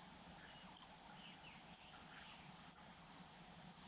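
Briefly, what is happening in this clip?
Fujian niltava nestlings begging: a stream of short, very high-pitched calls in irregular bursts, with a few lower notes among them.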